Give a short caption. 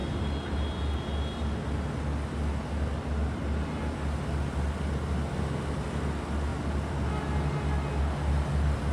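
Steady Manhattan street traffic: the engine hum and tyre noise of passing cars and buses, over a deep low rumble.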